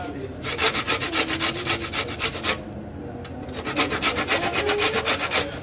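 Garlic being grated on a stainless-steel box grater: quick rasping strokes, several a second, in two runs with a pause of about a second between them.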